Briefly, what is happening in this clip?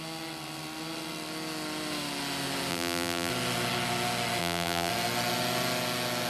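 Chainsaw cutting through firewood logs, its engine note rising and falling as it works.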